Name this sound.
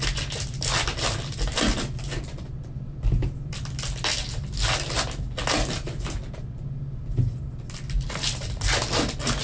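card pack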